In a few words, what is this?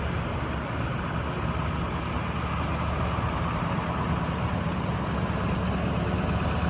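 vehicle engine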